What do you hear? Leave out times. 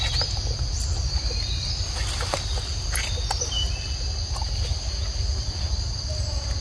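Steady high-pitched drone of forest insects over a constant low rumble, with short chirps and faint clicks scattered throughout.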